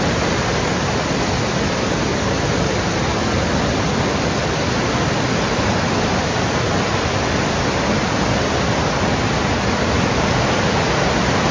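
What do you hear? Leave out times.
The Niagara River's class 6 whitewater rapids rushing: a steady, unbroken sound of churning water.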